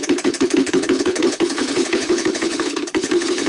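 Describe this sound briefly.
A motor running loudly with a steady hum and fast, even ticking.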